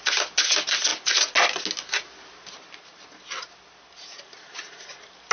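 A deck of tarot cards being shuffled by hand: a quick run of card slaps, about six a second, for the first two seconds, then only faint, scattered card handling as a card is drawn.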